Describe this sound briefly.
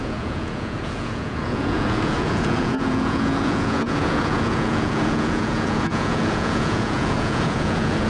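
City bus engine and road noise heard from inside the bus as it drives, a steady hum with engine tones.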